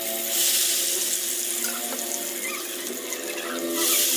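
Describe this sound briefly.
Hot ghee sizzling hard as ghevar batter fries in a small steel saucepan. The sizzle swells sharply several times as more batter is spooned into the ghee.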